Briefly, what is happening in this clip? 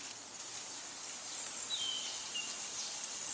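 A steady high-pitched insect chorus.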